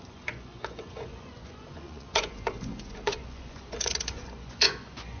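Ratchet wrench clicking as a worm-drive hose clamp on a radiator hose is tightened down: scattered single clicks, with a quick run of clicks about three and a half seconds in.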